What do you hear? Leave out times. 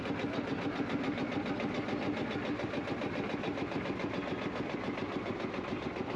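Single-cylinder two-stroke diesel engine of a vintage Field Marshall tractor running at a steady idle, with a fast, even beat.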